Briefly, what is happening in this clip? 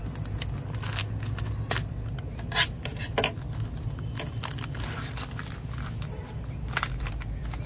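Metallised plastic snack packet crinkling in the hand and being snipped open with scissors.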